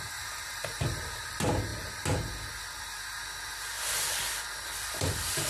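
Blueberry jam being made in the kitchen: a steady hiss like steam off the cooking pot, with several sharp knocks of kitchenware, the loudest about one and a half and two seconds in.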